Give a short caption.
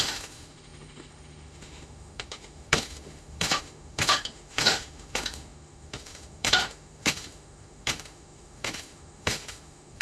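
Hand sickle chopping and trimming a bamboo cane: a long series of sharp, crisp strikes. They come unevenly.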